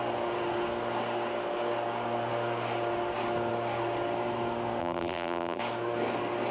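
Stihl BR700 backpack leaf blower's two-stroke engine running steadily, its air blast pushing dry leaves across the lawn.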